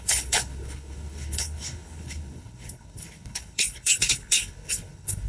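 Irregular metallic clinks and taps of a ring spanner on the nut and bolt holding a Yamaha Vixion's swing arm as they are worked loose by hand.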